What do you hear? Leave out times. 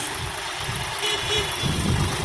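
Tractor engine running as its front loader lifts a clamped stack of concrete paver blocks.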